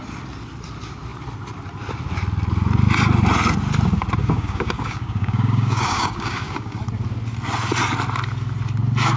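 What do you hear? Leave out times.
A small engine running nearby, its low hum swelling and easing, with bursts of scraping and rustling as damp coconut coir is scooped and packed into plastic flower pots.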